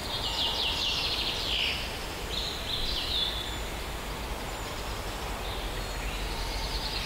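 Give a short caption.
Woodland ambience: birds singing in short repeated trills over a faint steady hiss.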